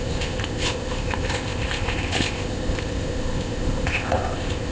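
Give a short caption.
A 5 gum pack being handled and opened: a few scattered sharp clicks and crinkles of the wrapper.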